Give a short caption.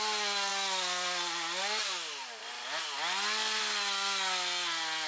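Two-stroke chainsaw running at high speed.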